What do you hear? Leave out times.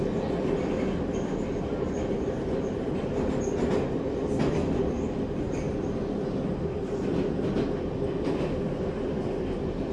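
Moscow Metro train running through a tunnel, heard from inside the car: a steady loud rumble of wheels on rails with a constant hum.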